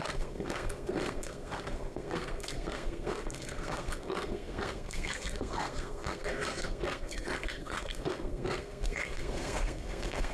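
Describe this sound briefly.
Powdery ice coated in matcha powder being bitten and chewed close to the microphone: a dense run of short, crisp crunches.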